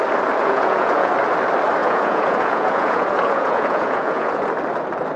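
Stadium crowd cheering and applauding, a steady wash of noise that dies down near the end.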